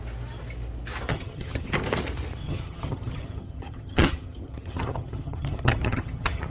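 Footsteps and small knocks of someone walking through a house, with one louder knock a little past halfway.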